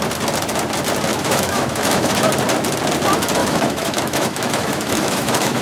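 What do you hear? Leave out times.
Heavy rain mixed with hail: a steady hiss of downpour with a dense, fast rattle of hailstones striking hard surfaces.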